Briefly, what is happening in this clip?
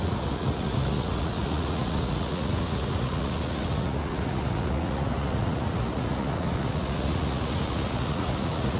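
Steady rushing of water pouring over a low dam's spillway, a constant roar with no breaks.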